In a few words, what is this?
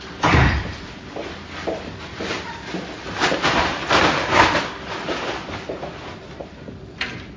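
knocks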